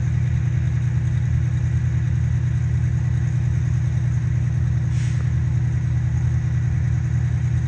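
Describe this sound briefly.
An engine idling steadily with a low, even hum.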